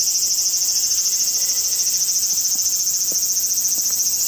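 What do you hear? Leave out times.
A cicada calling loudly. It starts with a few separate clicks.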